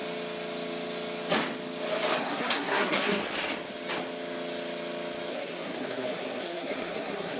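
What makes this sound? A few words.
metal door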